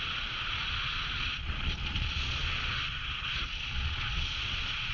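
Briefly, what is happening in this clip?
Wind rushing over a body-mounted camera's microphone during a fast speed-flying descent. It is a loud, steady low buffeting rumble with a constant hiss above it.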